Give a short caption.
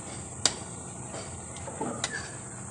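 A spatula stirring chopped young jackfruit in an aluminium pot, knocking against the pot with a few sharp clicks.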